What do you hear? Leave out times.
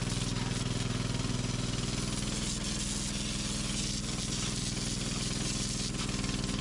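Pressure washer running, its motor a steady drone, with the water jet hissing as it blasts dirt off the steel track frame and tracks of an old crawler dozer.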